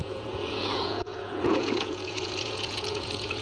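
Water trickling and splashing in a steady rush.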